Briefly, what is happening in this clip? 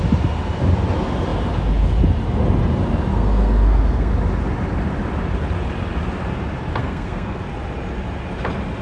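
Heavy trucks driving off a car ferry's loading ramp: diesel engines running and tyres on the ramp.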